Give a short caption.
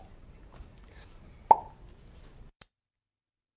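Corks being pulled from bottles.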